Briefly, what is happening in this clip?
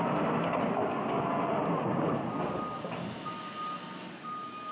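Peterbilt automated side-loader garbage truck running, its engine fading as it moves off.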